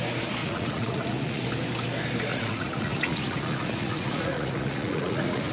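Used diesel engine oil pouring in a steady stream into a drain pan during an oil change.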